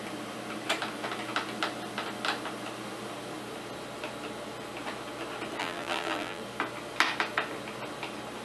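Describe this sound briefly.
Screwdriver turning out screws from a plastic heater casing: scattered light clicks and taps of the tool and the plastic housing, coming in short clusters, over a steady background hiss.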